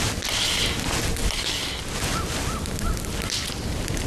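Fly line being stripped in by hand through a fly rod's guides: a soft hiss near the start and a few sharp, separate clicks.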